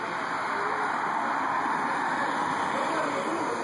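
Steady rush of traffic noise from cars moving through a parking lot, swelling a little in the middle.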